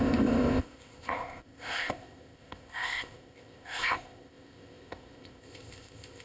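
Knife cutting lengthwise through zucchini on a wooden cutting board: four short slicing strokes about a second apart, the first with a sharp click. A steady hum in the first second comes before the cuts.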